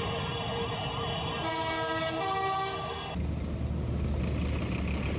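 Several vehicle horns held down together in a long, sustained chord, the notes shifting about one and a half and two and a half seconds in, then cutting off abruptly. A low, steady rumble of passing tractor engines follows.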